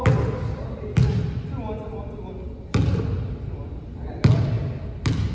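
Basketball bouncing on a hardwood gym floor: irregular thuds about every one to two seconds, each with a short echo of a large hall.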